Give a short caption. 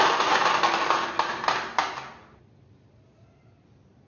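Many glass marbles rolling down grooved wooden tracks and clattering into a plastic toy truck bed.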